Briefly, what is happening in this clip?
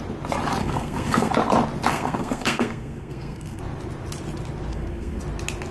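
Plastic toy doctor-kit pieces clattering and rattling against each other as a toy stethoscope is pulled out of the pile.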